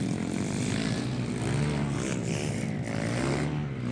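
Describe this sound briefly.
Several pit bikes' small motorcycle engines running and revving around a dirt track, their notes overlapping.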